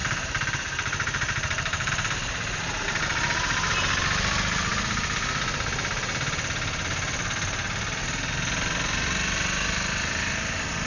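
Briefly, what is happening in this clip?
Bajaj Avenger motorcycle's single-cylinder engine running steadily at low riding speed.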